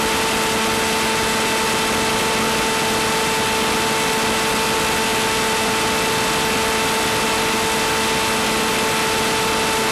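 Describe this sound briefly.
Electric motor and propeller of a Skywalker FPV plane, heard through the onboard camera's microphone: a steady whine under a loud hiss, flying under return-to-home autopilot.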